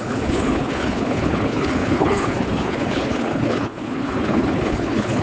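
Steady low rumbling background noise in the room, dipping briefly about four seconds in.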